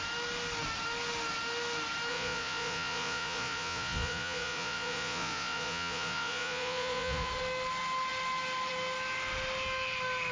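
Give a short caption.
Angle grinder fitted with a hoof-trimming disc running steadily as it grinds down a cow's overgrown claw to shorten and balance it. It gives a high, even whine that wavers slightly in pitch as the disc meets the horn.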